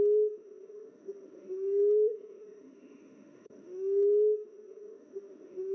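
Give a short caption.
Common emerald dove cooing.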